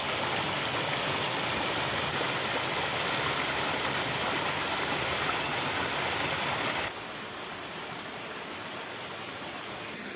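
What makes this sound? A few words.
water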